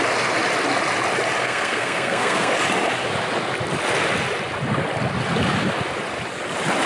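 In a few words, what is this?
ocean waves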